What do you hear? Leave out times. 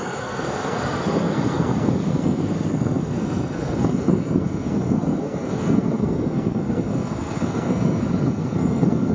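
A radio-controlled model jet's small turbine engine running as the plane taxis: a steady jet rush with a thin, very high-pitched whine on top.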